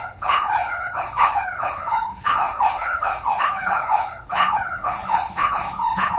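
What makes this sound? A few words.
dog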